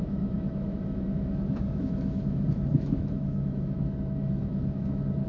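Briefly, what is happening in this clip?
Steady drone of an ÖBB class 5047 diesel railcar under way, heard from inside the passenger cabin: an even engine and transmission hum with a few constant tones over a low running rumble.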